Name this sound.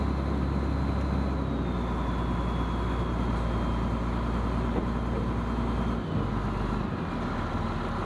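truck engine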